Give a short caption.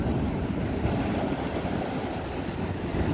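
Steady rushing noise of sea waves with wind buffeting the microphone.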